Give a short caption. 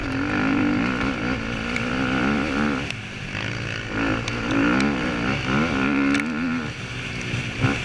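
Dirt bike engine heard close up from the rider's onboard camera, revving up and down again and again through acceleration, gear changes and easing off over a rough track. A steady wind rush runs under it, with a few sharp knocks from bumps.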